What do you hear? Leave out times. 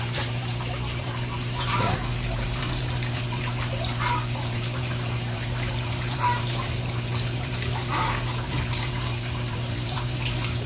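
Water trickling and splashing steadily from the pump-fed pipes of an aquaponics system into the pond, with small irregular splashes and a steady low hum underneath.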